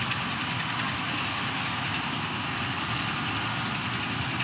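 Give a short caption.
Air ambulance helicopter running on the ground with its rotor turning: a steady, loud turbine rush with a thin high whine held throughout.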